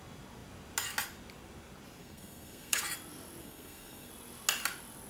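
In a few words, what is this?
utensil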